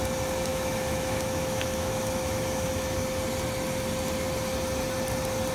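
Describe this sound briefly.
Electric blower motor of the vacuum-cleaner kind running steadily, forcing air through a hose into a wood fire: a constant whine over a loud rush of air.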